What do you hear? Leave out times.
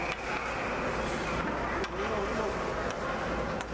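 Ice rink game noise: spectators' voices and shouts over a steady arena hum.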